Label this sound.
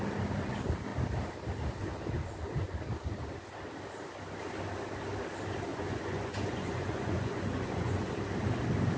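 background rumble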